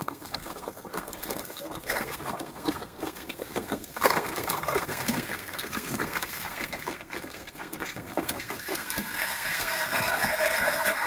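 A mirror carp thrashing in a hole in the ice as it is hand-landed, water splashing and sloshing irregularly, with a sudden louder splash about four and a half seconds in.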